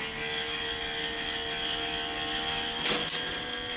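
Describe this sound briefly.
Small electric K'nex motor running steadily, a hum that wavers slightly in pitch as it drives the ball machine. A few sharp clacks sound over it.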